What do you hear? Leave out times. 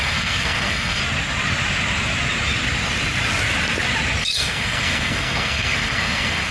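Birds calling at a treetop waterbird colony: about a dozen short, sharp, high calls that drop in pitch, some singly and some in quick runs of two or three, over a steady background hiss.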